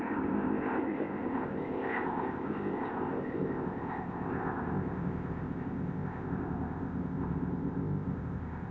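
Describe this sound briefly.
Twin jet engines of a Boeing 767 airliner at takeoff thrust: a loud, steady roar through the takeoff roll, lift-off and initial climb.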